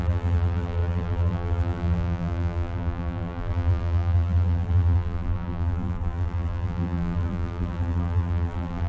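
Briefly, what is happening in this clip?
Aerosol spray-paint can hissing as paint goes onto a concrete wall, over a steady low rumble.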